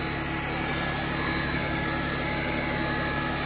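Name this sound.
tractor engine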